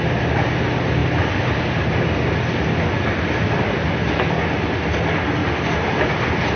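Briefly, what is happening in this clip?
Steady low rumble of metro station machinery noise, with a few faint clicks.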